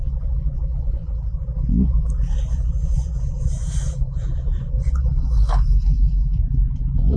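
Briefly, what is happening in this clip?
Motorcycle in motion: a loud, steady low rumble of wind buffeting and engine from the moving bike.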